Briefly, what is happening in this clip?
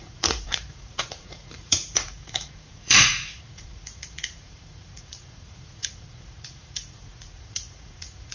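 Small neodymium magnetic balls clicking as rods of balls are snapped onto and pulled from the ball clusters of a magnetic sculpture: a scattered series of sharp clicks.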